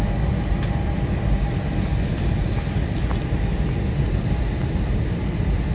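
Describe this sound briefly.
Airbus A321 cabin noise while taxiing: a steady low rumble from the jet engines at taxi power, with a faint steady whine over it.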